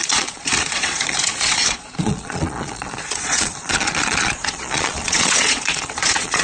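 Plastic instant-noodle packets crinkling as they are handled and shaken over a pot: a dense run of irregular crackles and clicks.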